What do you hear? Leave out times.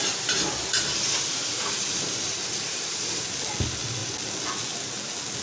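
Chopped capsicum and tomato masala sizzling on a flat tawa.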